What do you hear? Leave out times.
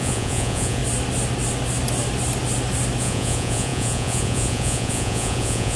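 Steady low mechanical hum and hiss.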